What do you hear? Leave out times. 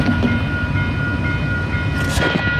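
A railway crossing's warning bell rings steadily as the signals flash, over the low rumble of an approaching Canadian Pacific train.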